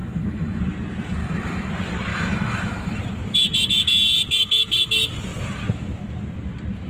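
Steady low drone of engine and road noise inside a moving van's cabin. About three and a half seconds in, a vehicle horn honks in a quick string of short toots for under two seconds.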